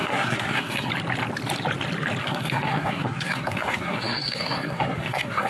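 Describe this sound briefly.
A packraft being paddled along a calm river: paddle blades dipping and splashing in the water, with water trickling and dripping between the strokes in an irregular stream of small splashes.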